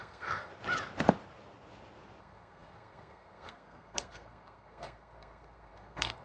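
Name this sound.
bird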